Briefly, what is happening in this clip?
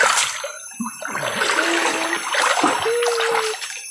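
Shallow stream water splashing and sloshing in irregular surges as people wade through it.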